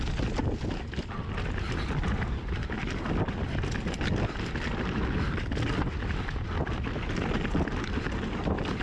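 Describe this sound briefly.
Mountain bike running fast down a rocky, rooty trail: heavy wind noise on the microphone with constant clatter and rattling from the bike.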